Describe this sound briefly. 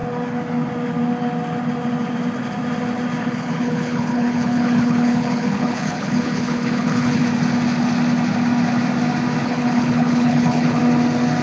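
Claas Jaguar 850 forage harvester chopping maize for silage: a steady, even machine whine with a hiss building over it, growing steadily louder.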